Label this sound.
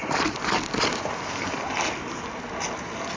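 footsteps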